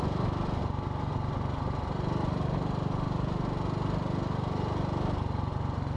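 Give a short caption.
Motorcycle engine running steadily while being ridden, heard close up from the handlebars, with a low, even exhaust beat; the engine note shifts a few times along the way.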